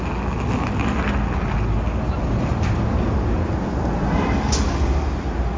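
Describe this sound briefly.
City street traffic.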